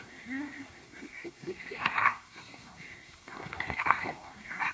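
English bulldog squirming on its back, making several short bursts of grunting, wheezy breath noises through its flat-faced airway, the loudest about two seconds in and again around four seconds in.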